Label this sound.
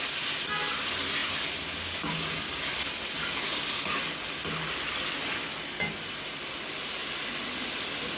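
frying food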